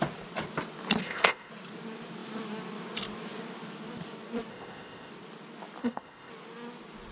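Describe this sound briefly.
Honeybees buzzing steadily around an opened hive, with a few sharp knocks and clicks from the wooden hive box and frames being handled.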